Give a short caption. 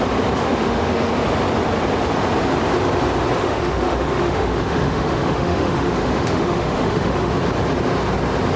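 Steady running noise inside a moving airport rail shuttle car: a constant rumble with a faint hum over it.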